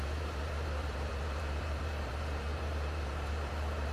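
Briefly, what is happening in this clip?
Steady low mechanical hum that holds evenly throughout, with a few faint clicks and taps mixed in.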